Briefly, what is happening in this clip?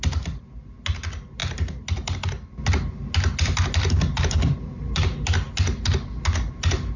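Keystrokes on a computer keyboard typing text, in quick runs of clicks with short pauses between words and phrases.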